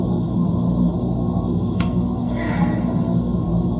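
Steady low room hum, with one sharp click about two seconds in and a soft rustle just after.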